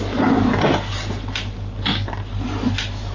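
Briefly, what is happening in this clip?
Hands massaging and pressing into bare skin, with scattered short clicks and knocks.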